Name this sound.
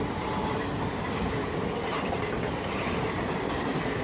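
train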